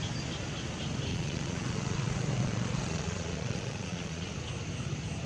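Low engine rumble that swells about halfway through and then fades, with faint insect chirps over it.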